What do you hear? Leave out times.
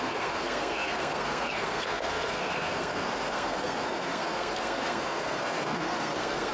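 Shallow river running over stones.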